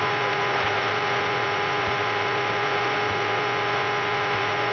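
Cessna 172's engine and propeller droning steadily at climb power, heard through the cockpit audio as an even hum with several fixed tones.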